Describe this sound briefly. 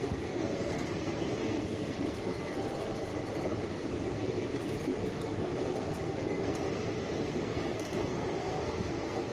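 Indian Railways passenger coaches rolling past, a steady rumble and clatter of wheels on the rails.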